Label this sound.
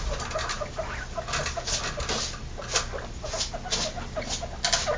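guinea pig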